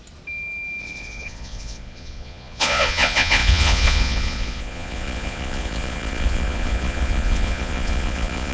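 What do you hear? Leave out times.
A 2015 Toyota Fortuner G's 2.5-litre D-4D turbo diesel is started: a few clicks and a short beep.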